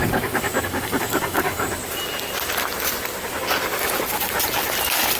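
A greyhound panting faintly, with a short rustle about five seconds in.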